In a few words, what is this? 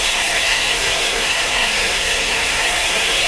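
steam locomotive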